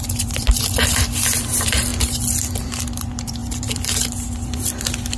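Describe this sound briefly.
Irregular scratching and rustling on a cardboard box as a cat paws at it from inside, with scattered sharper scrapes and clicks.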